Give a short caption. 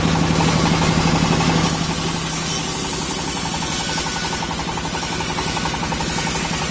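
Homemade band sawmill running with its blade cutting lengthwise through a teak log, a steady machine drone.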